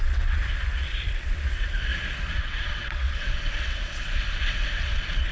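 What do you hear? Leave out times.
Skis sliding and scraping over packed snow, a hiss that swells and fades through the run, over a low rumble of wind buffeting the camera's microphone.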